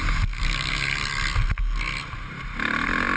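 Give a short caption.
Motocross bike engine revving hard and easing off over and over as the rider races the track.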